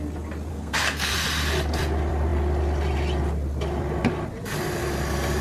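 Tyre-changing machine running with a steady low motor hum as a stiff semi-slick tyre is worked onto its rim, with stretches of rubber scraping over the rim and mounting head.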